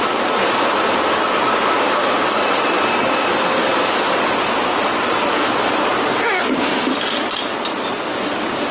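Steady machinery noise of a truck assembly hall, with a short falling squeak and a few sharp metallic clanks about six and a half to seven and a half seconds in.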